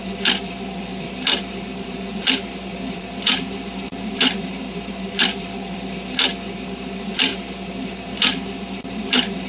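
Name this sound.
clock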